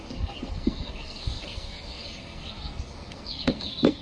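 Small birds chirping in the background, with a quick cluster of light knocks near the end as hands handle the underside of a cordless lawn mower's plastic deck and blade.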